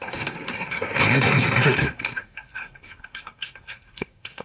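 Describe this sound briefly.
Knife blade scraping the hair off a dead piglet's skin: a fast series of short, rasping strokes.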